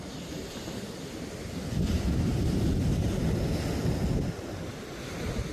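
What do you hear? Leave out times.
Ocean surf breaking and washing up the sand, with wind buffeting the microphone.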